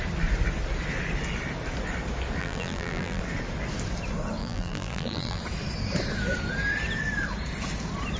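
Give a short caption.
Ducks at a park pond: wings flapping and ducks calling over a steady outdoor hiss.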